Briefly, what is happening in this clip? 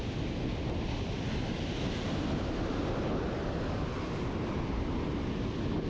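Ocean surf breaking and washing over a rocky shore in a steady, continuous roar, with wind buffeting the microphone.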